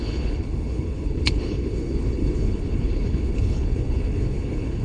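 Steady low outdoor rumble that swells slightly, with one sharp click about one and a half seconds in.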